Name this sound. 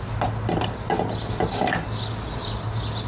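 stream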